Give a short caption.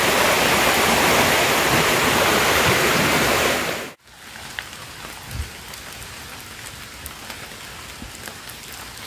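Steady rushing of running water.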